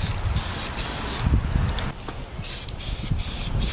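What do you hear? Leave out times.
Steel mini bike wheel rims being scuffed with an abrasive to prepare them for paint.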